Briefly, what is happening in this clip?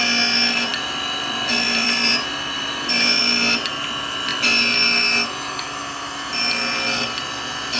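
Taft Pierce reciprocating surface grinder running, its abrasive wheel grinding a steel block with a steady whine.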